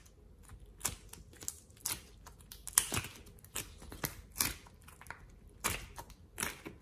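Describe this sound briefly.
Coloured clay and slime cubes being pried and peeled out of a plastic ice cube tray and squeezed together.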